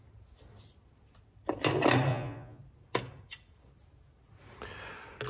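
Tools and parts being handled: one loud clatter about a second in, then a sharp click, a soft rustle and a couple more clicks near the end.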